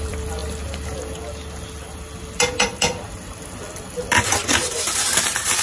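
Three sharp clicks in quick succession, about two and a half seconds in, the loudest sounds here. Then an irregular crackling of a thin plastic bag as fresh ramen noodles are loosened inside it.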